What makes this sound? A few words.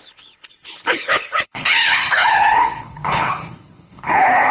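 dog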